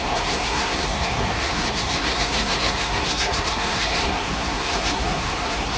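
A heavy-duty wet cleaning wipe rubbed briskly over oily hands, a quick run of soft scrubbing strokes.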